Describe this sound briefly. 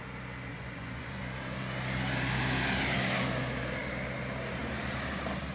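Road traffic on a hill road.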